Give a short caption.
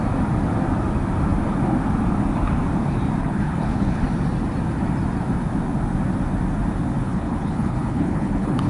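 Steady low rumble of outdoor background noise.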